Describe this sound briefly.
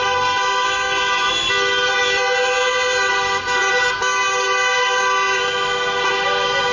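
Car horns of a passing convoy honking together almost without a break, several steady held notes sounding at once, easing off briefly a few times.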